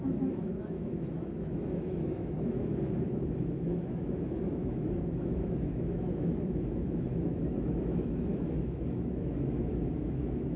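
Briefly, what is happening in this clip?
Sendai Subway Namboku Line train heard from inside the car while running between stations: a steady rumble of wheels on rail with motor hum.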